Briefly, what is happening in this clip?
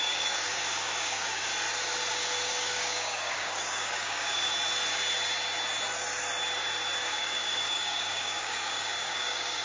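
Toni & Guy hot-air volumiser brush running steadily: a constant rush of blown air with a thin high motor whine. The sound swells and dips a little as the brush is pulled through long hair.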